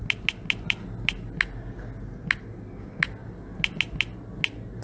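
Key-press clicks of a smartphone's on-screen keyboard as a word is typed: about a dozen short sharp ticks at an uneven pace, several in quick runs.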